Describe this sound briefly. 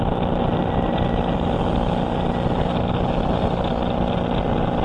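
Jetboat running at speed: a steady engine drone mixed with rushing water from the wake.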